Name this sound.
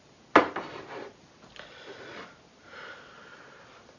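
drinking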